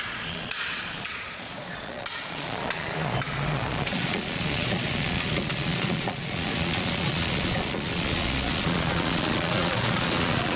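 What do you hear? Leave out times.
Steel wood-carving chisel driven into wood by mallet blows.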